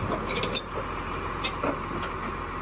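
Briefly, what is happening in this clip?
Caterpillar D8R crawler bulldozer's diesel engine running while its steel tracks clank and clatter as it crawls off a lowboy trailer.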